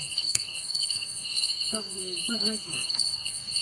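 Night chorus of crickets and other insects, a steady pulsing chirr. One sharp click comes about half a second in.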